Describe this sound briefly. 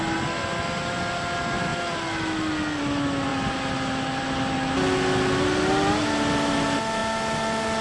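Bixler 3 RC plane's electric motor and propeller whining in flight over a steady rush of air. The pitch dips and rises several times as the throttle is changed.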